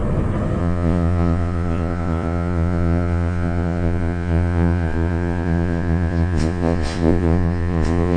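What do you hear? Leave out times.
Running noise of an E531-series electric train, heard from inside a motor car: a steady rumble of wheels on rail under the whine of the traction motors, which rises slowly in pitch as the train gathers speed.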